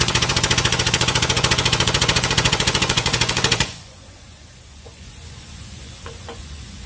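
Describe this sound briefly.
Air pump of a 20-ton air-hydraulic bottle jack running, a loud, fast, even chatter that drives the shop press ram down to push a wheel bearing into its knuckle.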